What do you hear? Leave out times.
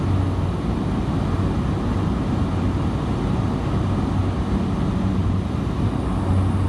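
Small propeller airplane's engine and propeller running at a steady cruise, heard from inside the cabin as a loud, even drone with a low hum.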